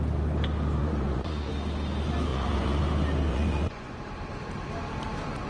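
City street traffic noise with a steady low engine drone from a nearby vehicle, which cuts off abruptly about four seconds in, leaving quieter street noise. Passers-by talk faintly.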